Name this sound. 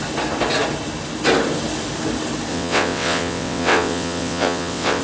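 grill tongs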